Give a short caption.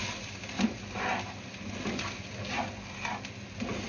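Onions, garlic cloves and red chilli sizzling in hot oil in a frying pan, with a spatula scraping and knocking against the pan in repeated stirring strokes.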